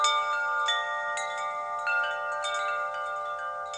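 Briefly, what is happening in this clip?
Chimes ringing: a cluster of clear, overlapping metal tones.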